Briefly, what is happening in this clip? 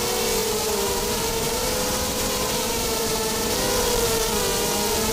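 FPV miniquad's brushless motors and propellers buzzing loudly from on board, several close tones weaving up and down and crossing as the throttle changes, over a rush of noise.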